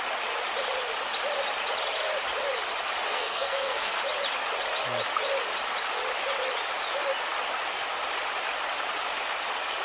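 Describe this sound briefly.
A shallow stream running over stones, with scattered high chirps of birds or insects.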